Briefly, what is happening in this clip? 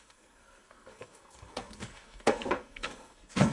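Scattered knocks, clicks and scuffs of a person moving about a small room and handling things.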